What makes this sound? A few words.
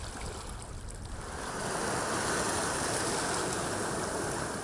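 ocean water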